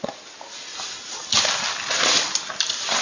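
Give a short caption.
A nylon tent being taken down: fabric rustling with a few sharp clacks of the poles.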